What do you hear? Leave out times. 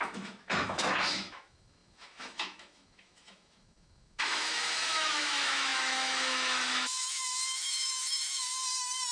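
Woodworking: scattered knocks and short scraping strokes on wood.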